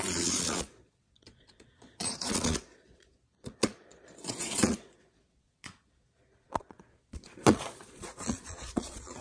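A box cutter slicing through packing tape along a cardboard box's seam, in three short, loud strokes. This is followed near the end by a longer stretch of scraping and rustling of the cardboard and tape.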